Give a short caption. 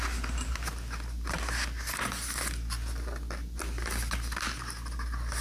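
Cardboard sunglasses box being handled and opened: scattered sharp taps and clicks, a sticker label peeled off the box, and bursts of papery scraping.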